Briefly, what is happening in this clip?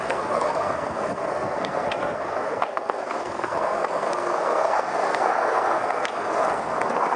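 Skateboard wheels rolling over smooth skatepark concrete, a steady hiss with a few light clicks from the board.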